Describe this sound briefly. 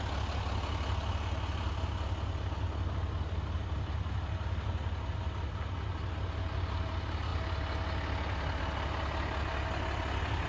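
International 4300 dump truck's MaxForce DT diesel engine idling steadily.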